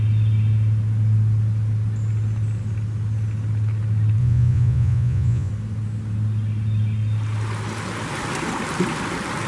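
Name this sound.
stream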